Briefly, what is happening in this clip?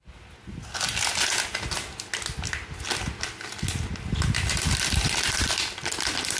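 Plastic wrapper of a Samyang Hot Chicken Flavor Ramen packet crinkling and rustling in irregular bursts as it is handled by hand, with a few sharper crackles and knocks.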